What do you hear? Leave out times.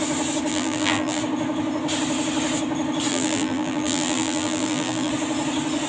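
Air spray gun hissing as paint is sprayed onto a car panel.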